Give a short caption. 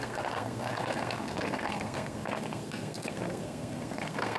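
Plastic snack packets crinkling and dry fried snacks (gram-flour jhuri bhaja strands and fried moong dal) pattering into glass bowls as they are poured, in irregular, fairly faint bouts of rustling and small clicks.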